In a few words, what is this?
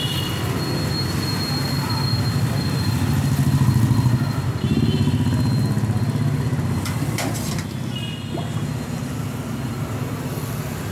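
traffic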